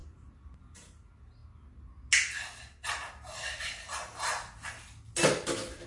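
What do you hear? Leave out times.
Metal spoon clinking and scraping in a black kadai (wok) as a toddler stirs it, with the pan knocking about.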